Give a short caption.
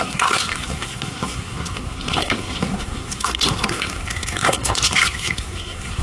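Carrots and green beans being washed by hand in a steel bowl of water: irregular splashing and dripping, with a few louder knocks.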